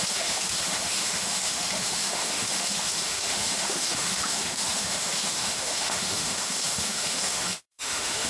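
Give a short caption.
Water running steadily from a bamboo pipe spout and splashing down onto a bamboo platform at the water's edge.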